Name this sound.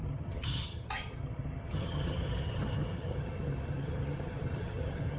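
motor drone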